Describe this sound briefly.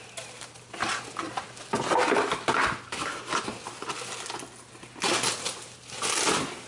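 Plastic cling wrap crinkling in irregular bursts as it is stretched and pressed over a metal mixing bowl.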